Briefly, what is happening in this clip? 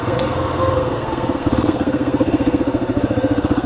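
Yamaha XT250's single-cylinder four-stroke engine running as the bike is ridden, with an even rapid pulse.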